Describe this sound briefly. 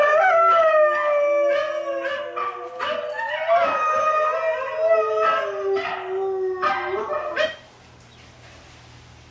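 A husky howling along with recorded huskies howling from a video: several long, wavering howls at different pitches overlap.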